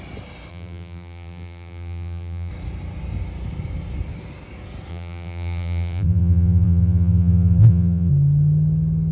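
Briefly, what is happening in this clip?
Steady hiss of a pressure-washer jet spraying water over a car's engine bay.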